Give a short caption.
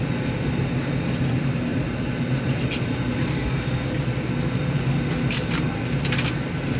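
Steady low drone of an airliner cabin's air and ventilation system during boarding.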